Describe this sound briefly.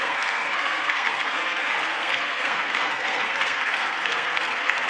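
Many deputies applauding steadily in a parliamentary chamber, a dense even clapping that holds at one level.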